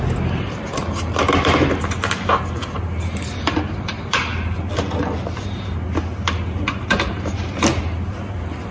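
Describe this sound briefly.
Plastic push-pin clips being pried up one after another with a small flathead screwdriver from a plastic cover panel over the radiator support: irregular sharp clicks and pops with light scraping.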